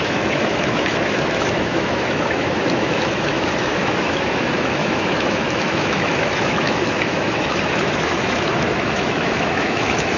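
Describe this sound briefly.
Shallow river water flowing steadily, a constant even rush.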